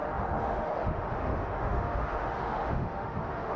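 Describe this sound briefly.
Heavy motorway traffic: lorries and cars passing at speed in a steady rush of tyre and engine noise that swells and eases as vehicles go by.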